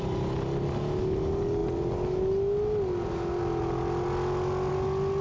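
Turbocharged LS V8 drag car pulling hard at full throttle under boost. The engine note climbs steadily, drops once with an upshift about two and a half seconds in (the shift into third), climbs again, then falls away sharply as the throttle is lifted near the end. Boost peaks around 25 psi on this pull.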